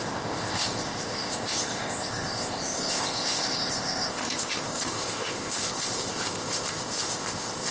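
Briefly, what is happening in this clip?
Steady motor hum in the background.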